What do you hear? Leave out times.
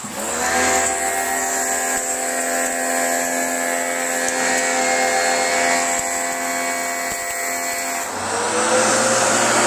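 Kinshin electric pressure washer running: a steady motor-pump whine with the hiss of the water jet.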